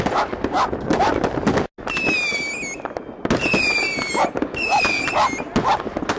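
New Year's fireworks going off all around: a dense crackle of bangs and pops. About two seconds in, after a brief break, a run of about four short shrill whistles starts, each falling slightly in pitch, over the continuing bangs.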